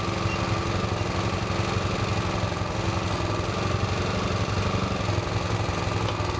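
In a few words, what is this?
engine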